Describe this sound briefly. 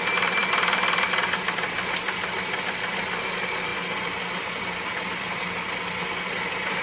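Atlas metal lathe running with its motor-driven lead screw powering the carriage feed: a steady mechanical whir with a high whine.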